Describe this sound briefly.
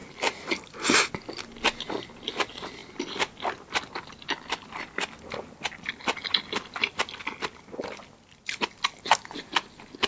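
Mouth sounds of eating black bean sauce noodles.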